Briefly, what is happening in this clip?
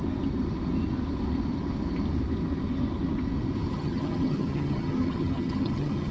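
Steady low rumble of a busy city street.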